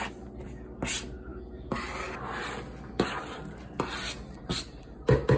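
A metal fork scraping across a flexible plastic cutting board in a series of short strokes, pushing chopped vegetables and bacon off into a plastic bowl. Two sharp taps near the end are the loudest sounds.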